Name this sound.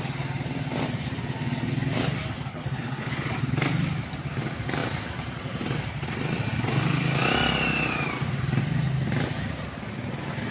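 motorcycle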